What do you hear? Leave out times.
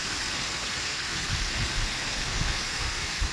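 Waterfall: a steady rush of water falling onto rock and splashing into a pool.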